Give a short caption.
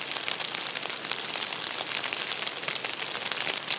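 Steady rain falling on the sea: an even hiss of many small drops hitting the water, unchanging throughout.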